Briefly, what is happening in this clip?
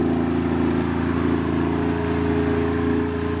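Boat outboard motor running at a steady idle.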